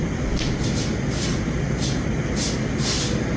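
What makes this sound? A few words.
rustling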